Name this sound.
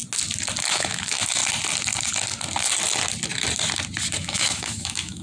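foil wrapper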